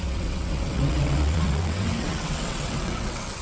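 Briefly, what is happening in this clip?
Natural-gas (CNG) express bus engine pulling away close by, its note rising as it accelerates.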